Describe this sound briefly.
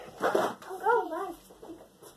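A child's voice talking indistinctly.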